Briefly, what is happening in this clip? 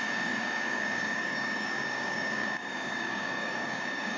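Bombardier TRAXX electric locomotive (E494) standing with its pantograph raised, its auxiliary equipment (cooling fans and converters) running with a steady whine and a strong high tone over fan noise.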